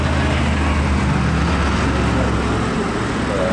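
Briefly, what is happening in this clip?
Lamborghini Gallardo's V10 engine running as the car drives away through a bend on a wet circuit, heard from trackside.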